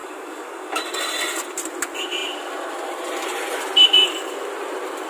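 Steady street and traffic noise, with two short high-pitched horn toots a little past the middle. A few light clicks come earlier on.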